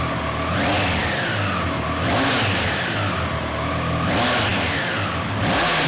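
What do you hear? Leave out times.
Triumph Trident 660's inline three-cylinder engine revved while the bike stands still: about five sharp throttle blips, each climbing quickly and sinking slowly back toward idle.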